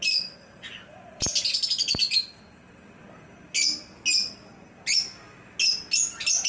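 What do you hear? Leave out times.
Pet lovebirds calling.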